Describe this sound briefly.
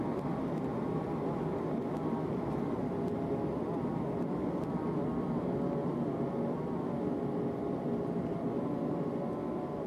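Propeller airliner rolling along the runway after touchdown, heard from inside the cabin: a loud, steady noise of engines, propellers and tyres.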